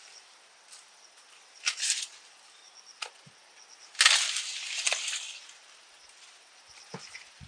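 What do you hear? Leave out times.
Corn stalks and leaves rustling and crackling as ears of corn are picked by hand: a string of short, sharp rustles and snaps.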